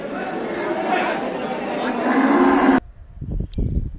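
Water buffalo lowing, one long low call near the end, over the chatter of a crowded livestock market. The sound cuts off abruptly about three seconds in, leaving a quieter background with low handling thumps.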